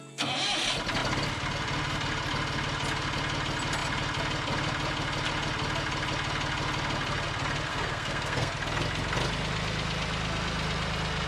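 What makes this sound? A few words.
tractor engine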